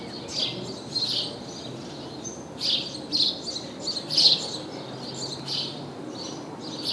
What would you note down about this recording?
In the small center of Sainte-Marie-de-Ré, sparrows are singing and trying to seduce. The street is completely overwhelmed by their presence.